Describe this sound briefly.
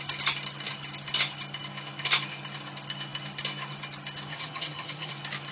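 Hand-pumped hydraulic bottle jack on a 20-ton shop press being worked under a load test.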